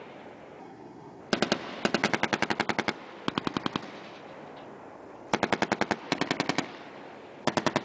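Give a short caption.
M240B 7.62 mm machine gun fire.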